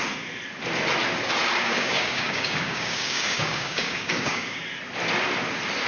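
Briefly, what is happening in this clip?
Mineral water bottling line running.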